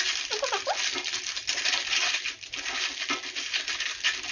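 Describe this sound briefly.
Plastic snack wrappers crinkling and rustling as packets of chips and candy are handled and set into a small metal tiered tray, with many short clicks and rustles throughout.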